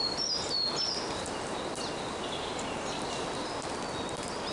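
Campfire crackling, with scattered sharp pops over a steady hiss. A small bird gives a few short, high whistled notes in the first second.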